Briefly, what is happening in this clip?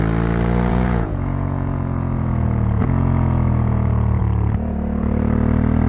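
Honda Africa Twin CRF1100L's 1084 cc parallel-twin engine under way, its revs climbing again and again and cutting back sharply at each gear change or closing of the throttle.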